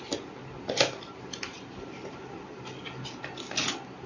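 Cardboard box being opened and its packaging handled: faint scattered scrapes and taps of card, the sharpest about a second in, and a short rustle near the end.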